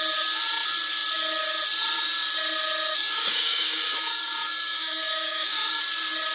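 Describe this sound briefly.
Crankshaft belt polisher working the journals of a diesel crankshaft as it turns in a crank grinder, at the first, coarser abrasive-belt stage. It gives a steady machine whine with a regular pulsing.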